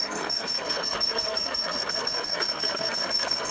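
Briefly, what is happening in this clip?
Rail motorcar (track speeder) running steadily along the track, loud and close, with its engine and a rapid, even clatter. A steady high-pitched whine runs over it.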